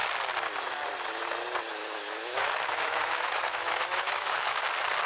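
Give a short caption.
Honda Verza 150 single-cylinder motorcycle engine running on the move, its pitch rising and falling with the throttle, under heavy wind rush on the microphone.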